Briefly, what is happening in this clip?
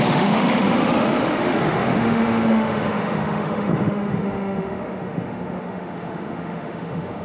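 Boeing 767-300 twin-engine jet airliner on final approach, passing low overhead with gear down.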